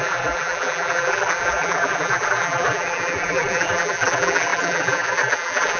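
Mini cordless electric chainsaw running steadily as its chain cuts through a log of firewood, the motor whine mixed with the chain chewing through the wood.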